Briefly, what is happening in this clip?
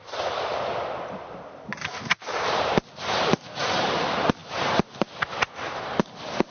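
A fireworks display fired at close range.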